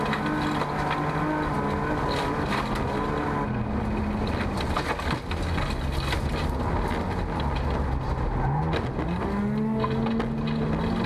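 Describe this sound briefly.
Folk-race car's engine heard from inside the cabin, revving up and dropping back again and again through gear changes and corners, with scattered rattling knocks from the car on a gravel track.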